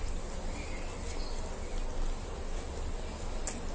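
Two people biting and chewing pizza: soft mouth and chewing sounds with a few short sharp smacks, over a steady low rumble.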